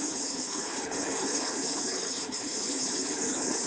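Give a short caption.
Paint spray gun hissing steadily as it sprays paint onto roof tiles, over a steady low hum.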